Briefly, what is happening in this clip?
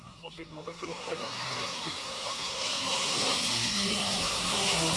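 Several small four-cylinder rally cars, Peugeot 106s among them, driving hard one after another.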